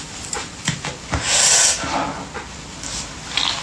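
A smoker's breath during a cigarette: one long breath through the lips, about half a second, one and a half seconds in. A few faint taps and clicks come before and after it.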